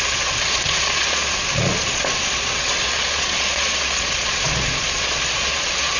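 Onion, bell pepper, tomato and potato chunks sizzling steadily in hot olive oil in an aluminium pot on a gas burner, frying down as the base of a stew.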